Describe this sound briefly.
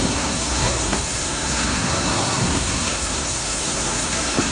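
Steam hissing from GWR 1500 class pannier tank locomotive No. 1501 as it runs slowly toward and alongside, growing steadily louder as it nears.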